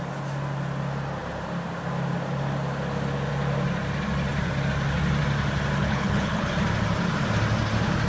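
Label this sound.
engine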